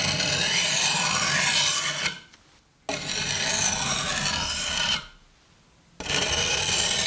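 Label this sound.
whetstone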